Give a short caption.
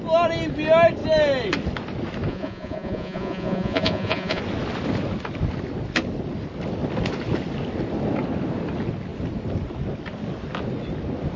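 Wind on the microphone and choppy sea around a small open boat: a steady rush of noise with scattered sharp knocks throughout.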